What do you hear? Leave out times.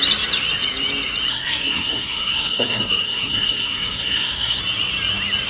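Natural ambience.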